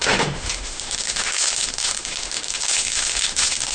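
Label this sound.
card wrapper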